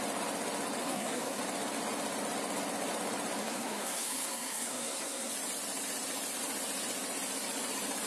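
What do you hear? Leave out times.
Engine of a sawmill rig running steadily, driving a large 60-inch circular saw blade.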